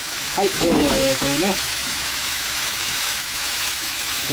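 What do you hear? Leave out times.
Yakisoba noodles, shredded cabbage and pork frying in a black frying pan on a gas stove, sizzling steadily while being stirred with chopsticks.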